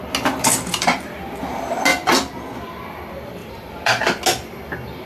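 Stainless steel pressure cooker lid being turned and lifted off once the steam has fully released, metal clinking and clanking against the pot in a few separate clusters of knocks.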